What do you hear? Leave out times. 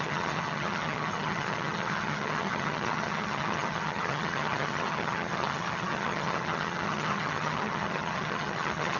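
Mountain stream running and splashing over a small rocky cascade.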